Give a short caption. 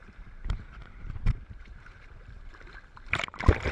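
Shallow sea surf sloshing around a camera held at the water's surface, building gradually.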